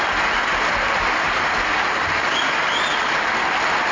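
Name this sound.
applause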